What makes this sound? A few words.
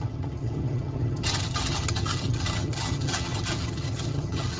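food preparation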